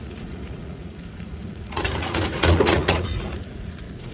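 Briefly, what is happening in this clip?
Metal spatula scraping and clinking against a wrought-iron frying pan while a chijimi pancake fries, over a soft sizzle.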